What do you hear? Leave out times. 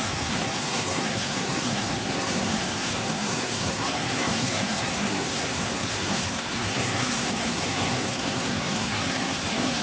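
Machinery of a corn flake extrusion production line running: a steady, unchanging mechanical noise with a low hum underneath.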